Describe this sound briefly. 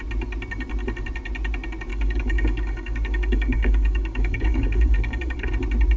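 Bicycle riding along a dirt trail.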